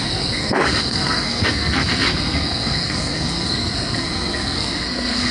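Steady, high-pitched insect chorus, with one brief louder sound about half a second in.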